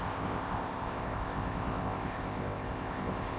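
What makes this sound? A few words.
car door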